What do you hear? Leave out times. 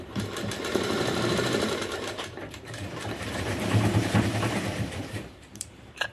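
Sewing machine stitching a sleeve onto a blouse.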